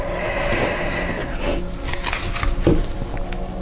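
Tarot cards being handled on a tabletop: soft rustling of the deck with a few light taps, the clearest a little under three seconds in.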